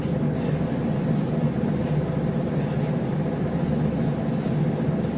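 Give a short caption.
Inside the cabin of a Wright Solar–bodied Scania single-deck bus, the diesel engine idles with a steady low drone while the bus stands at a stop.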